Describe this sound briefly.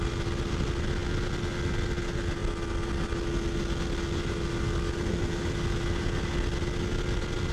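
Motorcycle engine running hard at high, nearly steady revs while riding.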